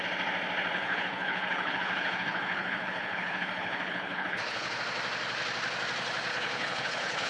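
Diesel freight locomotive engine running steadily while flames shoot from its roof; the sound changes abruptly about four and a half seconds in.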